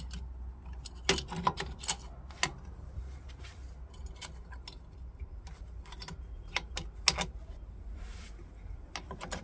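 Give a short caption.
Irregular metallic clicks and clinks as the steel drum-brake shoes, return springs and adjuster are handled and seated on a rear drum brake backing plate, over a steady low rumble.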